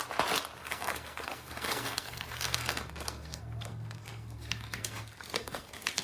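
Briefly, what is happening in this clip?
A small parts package being opened by hand: packaging rustling and being pulled apart, with irregular handling clicks throughout.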